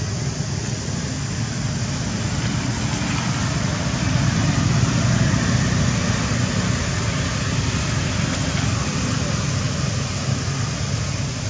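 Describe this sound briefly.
Steady outdoor background noise: a low drone like distant engines or traffic.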